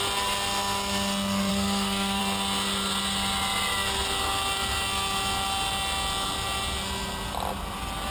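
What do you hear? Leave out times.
Electric motor and propeller of a radio-controlled paramotor model (Hacker paramotor unit) buzzing steadily in flight, its pitch stepping up and down with throttle changes.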